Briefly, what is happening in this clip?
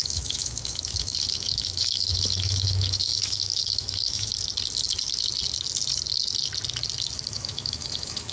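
Flour-dredged beef liver slices frying in hot corn oil in a skillet.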